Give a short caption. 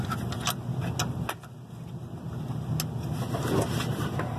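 Hand work on the fuel lift pump fittings in a tight engine bay: a handful of sharp, scattered clicks and light taps of tools and metal parts.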